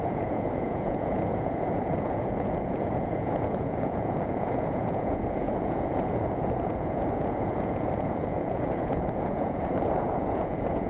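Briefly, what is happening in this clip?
1986 Suzuki DR 600's single-cylinder four-stroke engine running at a steady, even level as the motorcycle rides along.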